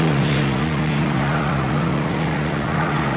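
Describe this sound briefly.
Airbus ACJ319's twin jet engines running at taxi idle as the aircraft rolls past: a steady drone of several held tones over a broad rushing hiss.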